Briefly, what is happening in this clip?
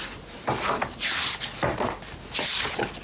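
Paper sketchbook pages rustling as they are handled and turned, in a string of short, irregular swishes and crinkles, with a few sharp clicks.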